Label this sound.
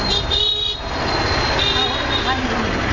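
vehicle horn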